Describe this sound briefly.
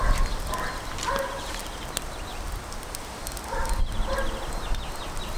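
Metal kebab skewers clicking and clinking against each other and the grill rim as they are turned over hot charcoal.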